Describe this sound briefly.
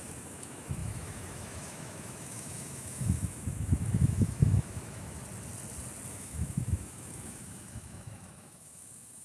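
Fan-tip spray from a 12-volt softwash rig's spray gun, hissing steadily as water sprays across a concrete slab; it starts suddenly as the gun opens.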